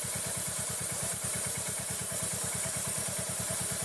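Royal Enfield Hunter 350's single-cylinder engine idling with a steady, even thump, running in first gear so the rear wheel and chain turn on the stand.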